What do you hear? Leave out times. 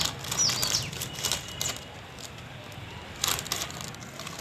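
Plastic snack packet crinkling and crackling as it is cut open with a knife and handled.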